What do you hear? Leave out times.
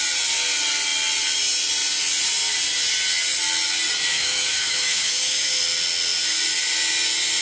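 Handheld angle grinder with an abrasive cut-off disc cutting through a bundle of steel reinforcing rods (rebar): a loud, continuous grinding screech of disc on metal.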